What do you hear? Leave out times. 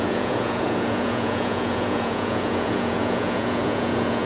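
Steady drone of a ship's machinery: an even rushing noise with a constant low hum running under it.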